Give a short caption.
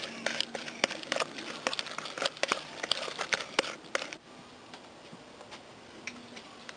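Kitchen utensil sounds during food preparation.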